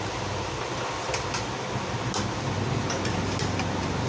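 A few light, irregular clicks and taps, like tableware being handled during a meal, over a low steady hum.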